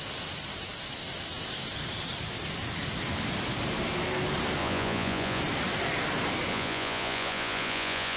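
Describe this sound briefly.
AV-8B Harrier's Pegasus vectored-thrust turbofan running with a loud, steady rushing roar and a thin high whine.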